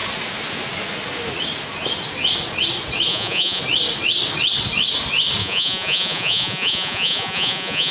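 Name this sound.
bird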